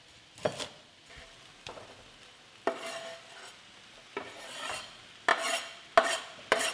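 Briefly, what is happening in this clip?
Irregular knocks and clatter of a wooden spatula against a non-stick wok and a wooden chopping board as chopped vegetables are tipped into the pan, several knocks ringing briefly.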